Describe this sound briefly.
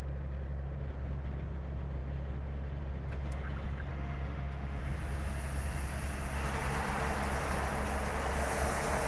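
A Volvo FH12 truck's diesel engine drones steadily while driving, with the road noise swelling in a tunnel.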